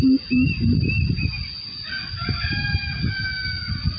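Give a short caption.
Greater coucal calling.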